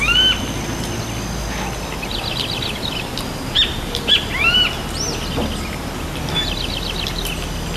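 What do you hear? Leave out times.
Barred antshrike singing: two songs, each a fast run of rapidly repeated notes.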